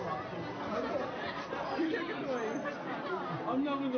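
Several people talking at once: loud overlapping chatter of many voices, with no single clear speaker.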